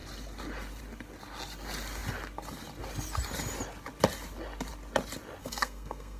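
Fingers rummaging through chunks of cornstarch in a plastic tub: soft scraping and crumbling, with a few sharp clicks of pieces knocking together or against the tub in the second half.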